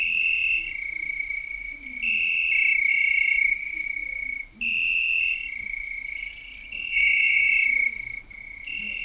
Brhlovce, Brhlovce, Slovensko - Village at night: Insects, dogs and TVs
Village at night: Insects, dogs and TVs
Recorded with LOM USI